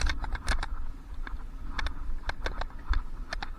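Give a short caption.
A mountain bike rattling and clattering over a bumpy dirt trail, heard through a handlebar-mounted camera: dense irregular clicks and knocks over a steady low rumble.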